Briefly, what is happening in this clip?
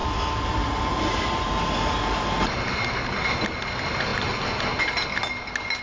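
Winery bottling line running: a steady mechanical rattle and hum of the conveyor and machinery, with glass wine bottles clinking against each other and the conveyor.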